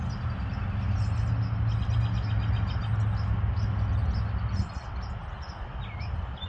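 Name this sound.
birds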